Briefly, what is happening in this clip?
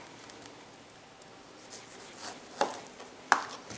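Kitchen knife cutting the core off pineapple quarters on a cutting board.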